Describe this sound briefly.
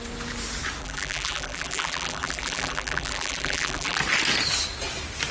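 Scattered rustling and handling sounds of luggage being taken off a parked motorcycle, over faint wind.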